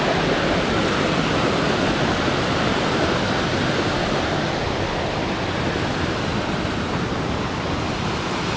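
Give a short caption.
Water rushing steadily over a small concrete dam spillway into a creek.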